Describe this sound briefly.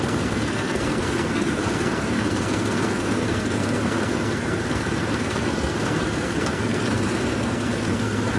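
Sugarcane juice press running steadily, its motor turning the ridged steel rollers as cane stalks are crushed between them.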